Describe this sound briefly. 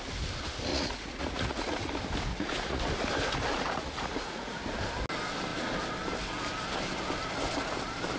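Riding sounds from a Cube mountain bike on a trail: wind buffeting the microphone and tyres rumbling over the ground, with scattered knocks and rattles from the bike.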